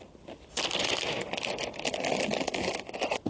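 Paper and cardboard packaging rustling and crinkling as a greeting card and cushioning sheet are handled in a cardboard fruit gift box and its lid is closed. It starts about half a second in, as a busy rustle with many small clicks.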